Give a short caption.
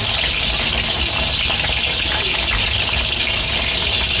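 Cassava sticks deep-frying in hot oil in a wok.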